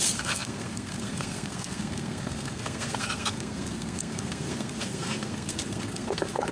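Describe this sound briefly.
Scattered sharp knocks and clicks with a few brief brushing swishes, over a steady low hiss.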